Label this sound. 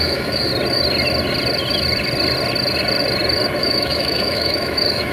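insect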